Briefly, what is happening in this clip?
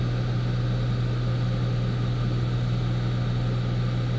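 Light aircraft's piston engine and propeller droning steadily, heard inside the cabin of a small high-wing plane.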